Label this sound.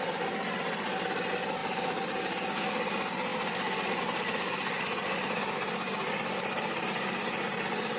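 power tiller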